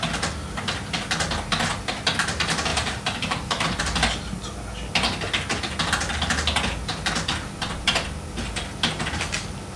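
Typing on a computer keyboard: rapid, irregular keystrokes with a few brief pauses.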